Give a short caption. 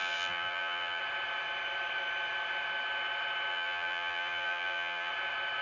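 ESU LokSound decoder in an N scale Kato SDP40F model locomotive playing a diesel engine idling steadily through its tiny speaker.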